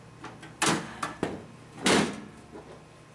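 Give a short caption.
Metal side panel of a Cooler Master HAF 932 computer case being unfastened and lifted off by hand: a run of separate knocks, clunks and scrapes of sheet metal.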